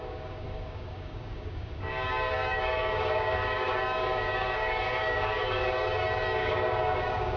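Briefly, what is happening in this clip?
Locomotive air horn of CSX No. 8 sounding two long blasts.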